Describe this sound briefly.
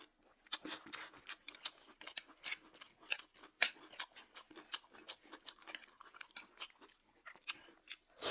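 Close-miked eating sounds: steady chewing, crunching and mouth clicks.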